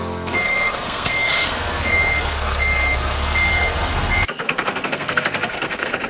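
Truck reversing alarm beeping at an even pace, about six beeps, over a low diesel engine sound that grows louder. Both cut off suddenly about four seconds in, giving way to a fast rattling clatter.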